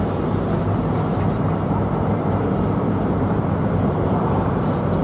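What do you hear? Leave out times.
Steady low rumble of city traffic, an even noise with no distinct events.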